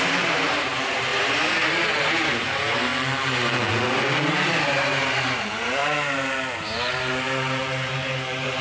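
DJI quadcopter drone's propellers buzzing as it comes down to land, the pitch sliding up and down several times as the motors adjust, then holding steady near the end.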